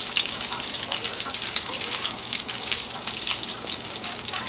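Hot frying oil steadily crackling and sizzling in a stainless-steel skillet, left over from browning flour-dredged cube steaks.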